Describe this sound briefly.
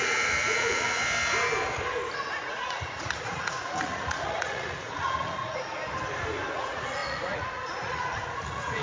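Basketball game in a large gym: a ball bouncing on the hardwood court amid spectators' voices.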